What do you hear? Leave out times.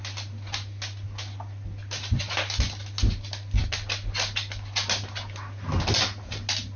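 A Boxer and a Staffordshire Bull Terrier playing rope tug.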